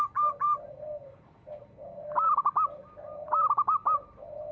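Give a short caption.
Zebra dove (perkutut) calling.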